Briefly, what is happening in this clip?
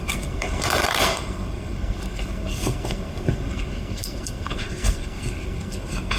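Stiff cardstock pages turned by hand.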